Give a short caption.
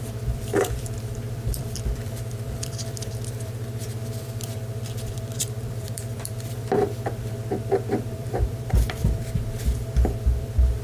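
Small chrome water valve and switch parts handled and fitted together by hand: scattered light metallic clicks, taps and scrapes.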